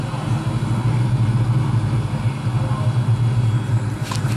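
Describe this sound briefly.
Steady low rumble from the launch webcast's audio, played through the monitor's speakers.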